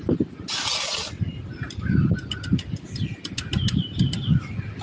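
Clicks and clinks of cups and utensils being handled while drinks are made, with a short hiss about a second in.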